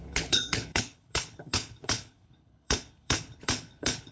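Claw hammer tapping the aluminium case of a Toyota Innova alternator to split its front and rear halves apart: about ten light, sharp metallic strikes, two to three a second, with a short pause a little past halfway and a brief ring after one early strike.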